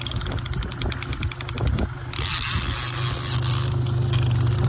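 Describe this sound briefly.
Fishing reel clicking in several quick runs of rapid ratchet-like clicks while a big lake trout is played on the line, over the steady low hum of an outboard motor.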